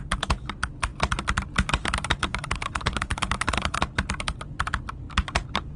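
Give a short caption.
Fast, continuous typing on a stock Akko 3084B Plus mechanical keyboard with Akko Jelly Purple tactile switches and ASA-profile keycaps.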